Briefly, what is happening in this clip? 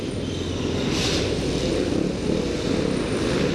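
2015 Yamaha YZ250F's four-stroke single-cylinder engine running as the bike is ridden round the track, heard from a helmet-mounted camera. A thin, high squeal of unknown cause comes and goes over the engine note.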